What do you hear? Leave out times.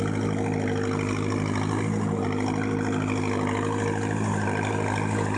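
1949 Massey-Harris 22 tractor's four-cylinder engine running steadily at an even speed while the tractor is driven over snow.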